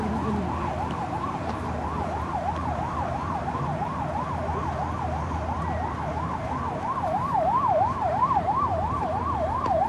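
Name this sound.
siren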